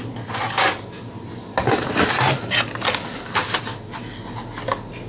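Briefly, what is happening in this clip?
Blister-packed toy cars on their card backings being handled and set down in a cardboard box.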